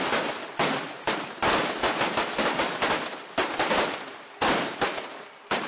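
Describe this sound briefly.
Firecrackers packed inside burning Dussehra effigies going off.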